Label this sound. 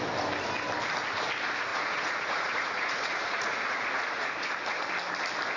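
applause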